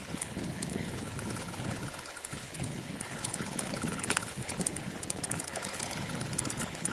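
Bicycle ridden over a bumpy grass towpath: a steady rough rumble from the tyres with scattered, irregular light clicks and rattles from the bike.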